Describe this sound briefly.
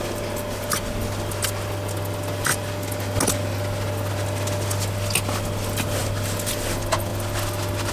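Metal utensil clicking and tapping irregularly, about twenty short sharp clicks, against a glass bowl and on the table as cheese filling is scooped out and laid along the edge of a rolled-out dough sheet. A faint steady hum runs underneath.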